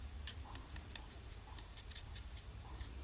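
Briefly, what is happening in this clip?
Paintbrush stirring and tapping paint inside a small steel cup.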